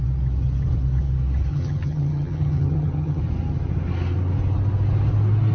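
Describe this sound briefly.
Engine and road noise of a 2009 Nissan GT-R, heard from inside the cabin while driving: a steady low rumble whose engine note rises and eases a few times.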